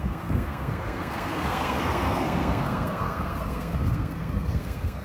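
A car passing close by, its tyre and engine noise swelling about one and a half seconds in and fading again near the end, over a steady low rumble of wind on the microphone.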